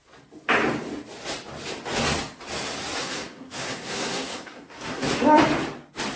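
Paper kite's sail rustling and crinkling as it is handled and worked at by hand, starting abruptly about a second in and going on in irregular scratchy bursts.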